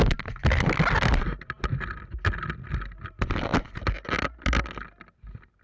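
Rubbing and knocking of clothing and gear right against a worn action camera's microphone as the player moves, with irregular sharp clicks and knocks over a low rumble. It dies away near the end.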